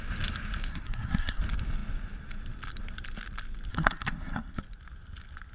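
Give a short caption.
Gusty wind buffeting the microphone as a low, uneven rumble, with scattered sharp clicks and taps.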